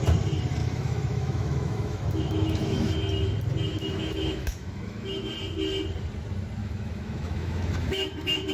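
A vehicle horn honking in several short blasts, a few of them clipped and stuttering near the end, over a steady low engine rumble of traffic. There is a single sharp knock just before the middle.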